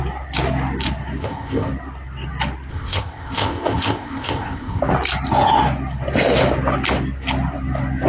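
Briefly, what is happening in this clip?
A man chewing and smacking his lips while eating, with frequent sharp wet mouth clicks at irregular intervals and a few short mouth noises. A faint steady low hum runs underneath.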